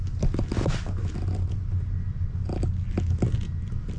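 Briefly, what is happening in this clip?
A few sharp clicks and knocks over a low steady hum.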